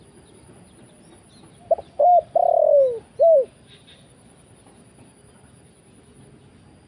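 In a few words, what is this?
dove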